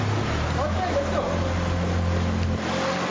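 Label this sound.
boat engine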